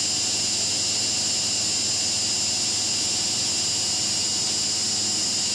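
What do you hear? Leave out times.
Steady, loud machinery noise, likely the blower of a dry-bulk powder tanker unloading: a strong high hiss over a low hum, unchanging throughout.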